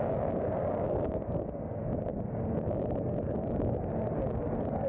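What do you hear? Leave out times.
Loud, steady roar of storm wind and heavy seas washing across the open working deck of a longline fishing boat.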